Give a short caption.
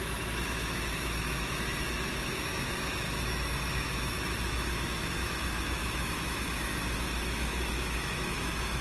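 Loud, steady roar of a chassis-dyno cell: a large cooling fan blowing air at a Lotus Exige held on the dyno rollers, with the car's engine running.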